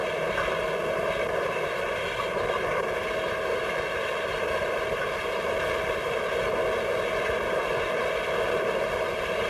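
Glass bottle factory machinery running: a continuous mechanical drone with a steady hum through it.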